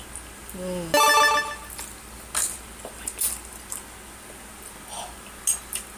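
A short, loud ringing tone about a second in, followed by a few faint clicks and slurps from eating noodles with metal chopsticks.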